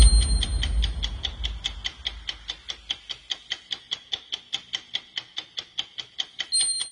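Clock ticking fast and evenly, about four ticks a second, with a deep boom just after the start that fades over a couple of seconds. The ticking stops shortly before the end, and after a brief gap a loud sound falling in pitch begins.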